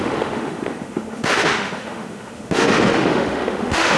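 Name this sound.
firework cake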